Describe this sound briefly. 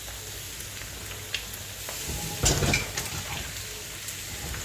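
Beef trimmings and chopped onion sizzling in a kazan over a low gas flame while a spatula stirs them.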